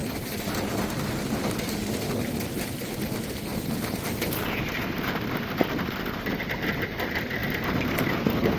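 Rain from a supercell thunderstorm falling steadily, with close drop hits heard as small clicks, growing a little heavier toward the end.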